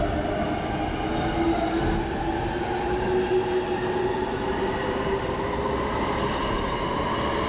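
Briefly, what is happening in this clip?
Electric commuter train running on rails.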